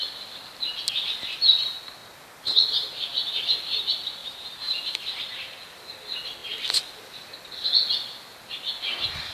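Birds chirping and twittering, many short high calls overlapping, with a sharp click about seven seconds in.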